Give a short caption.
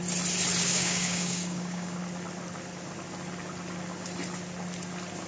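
Pot of mung bean and squash stew boiling on the stove, with a steady low hum underneath.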